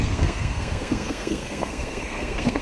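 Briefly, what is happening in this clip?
Mountain bike descending a dry, leaf-covered dirt trail: tyres rolling over leaves and rough ground, with the bike rattling and clattering over the bumps. Wind buffets the bike-mounted camera's microphone.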